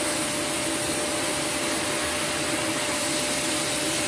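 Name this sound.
welding arc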